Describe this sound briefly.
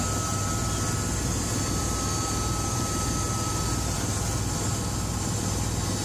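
Helicopter in flight heard from inside the cabin: a steady drone of rotor and engine, with a fast, even low throb from the rotor blades and faint steady whining tones above it.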